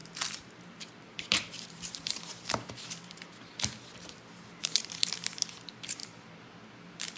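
Scissors snipping through the wrappers of trading-card packs, with the wrappers crinkling as the packs are handled: a scatter of sharp, irregular snips and rustles.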